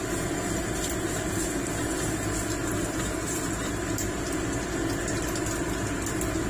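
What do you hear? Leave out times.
A steady, unchanging mechanical hum like a small motor running, with a few faint light clicks.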